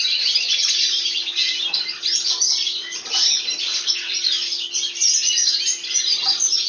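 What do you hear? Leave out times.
Small cage finches chirping and twittering continuously with many quick, high-pitched calls, over a faint steady hum.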